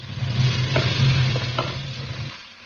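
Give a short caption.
Chopped onions sizzling in hot butter in a non-stick pan while a wooden spatula stirs them, with faint scrapes and taps of the spatula on the pan. The sizzle swells and dips a few times, over a low hum that comes and goes.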